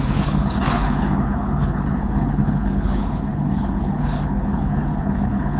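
Tow truck's engine idling: a steady low drone with a regular pulse, muffled through a window pane.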